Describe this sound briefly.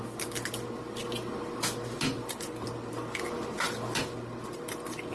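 Raw eggs cracked one-handed against the rim of a stainless-steel mixing bowl: a series of sharp taps, several in quick pairs, about five eggs in all. A steady low electrical hum runs underneath.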